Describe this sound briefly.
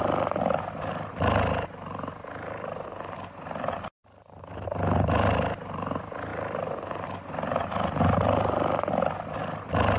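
Cheetah purring in a low rumble that swells and fades.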